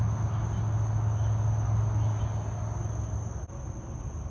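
Night crickets trilling steadily at a high pitch, over a low steady hum that drops away about three and a half seconds in.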